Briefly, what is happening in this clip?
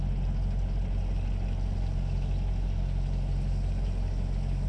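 Idling truck engine giving a steady low drone.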